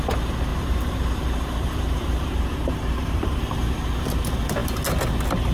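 Steady low outdoor rumble, with a quick cluster of light clicks and taps about four to five and a half seconds in.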